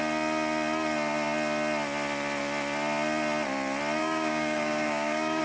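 A small Toyan model engine running steadily at a fast idle. About three and a half seconds in, its note sags briefly and then picks back up. The owner cannot get this engine to run properly and blames its small pump-style carburetor.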